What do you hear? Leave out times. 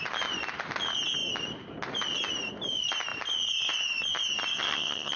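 Fireworks going off in a bonfire: a shrill whistle that keeps cutting out and starting again, each time sliding slightly down in pitch, over rapid, dense crackling and popping.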